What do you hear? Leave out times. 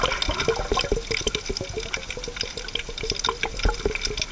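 Underwater sound picked up by a dive-mask camera: a constant crackle of small clicks.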